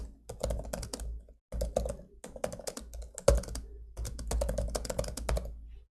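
Typing on a computer keyboard: quick runs of keystrokes broken by a few brief pauses.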